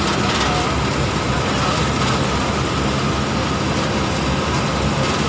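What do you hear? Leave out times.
Engine of a moving road vehicle running steadily, heard from on board, with road and wind noise.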